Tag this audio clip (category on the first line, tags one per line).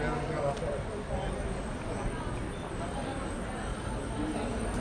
Soundscapes > Urban
break
breaks
field-recording
platform
rail
railway
railway-station
station
train
trains